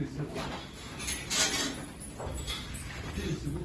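Voices of people talking in the background, with a brief noisy clatter about one and a half seconds in.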